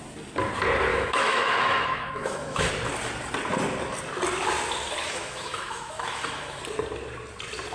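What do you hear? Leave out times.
A mop being dunked and swished in a plastic bucket of water, with irregular sloshing, splashing and dripping.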